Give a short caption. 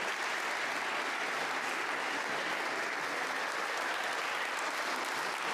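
Audience applauding, a loud, steady clapping from a room full of people.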